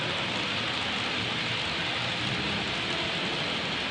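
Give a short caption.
Model train running along the layout track: a steady hiss and whir from the locomotive's motor and the wheels of its coaches.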